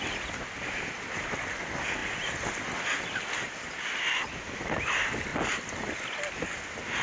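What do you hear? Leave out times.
Wind buffeting the microphone in irregular gusts, over the wash of sea waves breaking against the rocks.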